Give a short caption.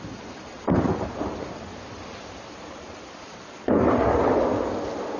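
Distant explosions from shelling.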